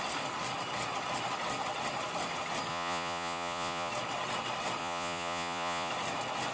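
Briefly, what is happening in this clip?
Barbed wire making machine running at speed: the spinning strand-twisting head and the barb-forming mechanism make a steady whirring hum with a fast, even mechanical clatter that goes on without a break.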